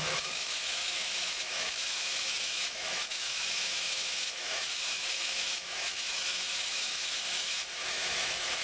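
JET Multitool belt grinder grinding the head of a steel railroad spike on a 100-grit 3M belt: a steady, gritty hiss of abrasive on metal that dips briefly a few times. It is smoothing out the scratches left by the 40-grit belt.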